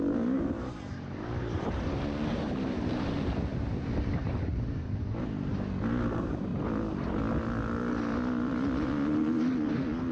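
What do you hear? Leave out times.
Motocross bike engine running hard as it is raced around a dirt track, its pitch rising and falling with the throttle.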